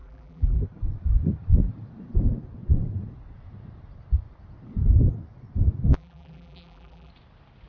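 Wind buffeting the microphone in irregular low rumbling gusts on an exposed cliff top, then a single sharp click about six seconds in, after which only a faint low background hiss remains.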